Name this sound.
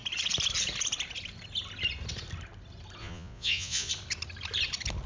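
budgerigar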